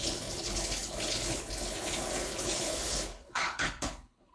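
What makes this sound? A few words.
water tap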